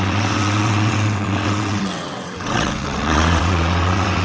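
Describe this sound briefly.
MAN 6x6 trial truck's diesel engine running hard under load as the truck crawls over a rock obstacle.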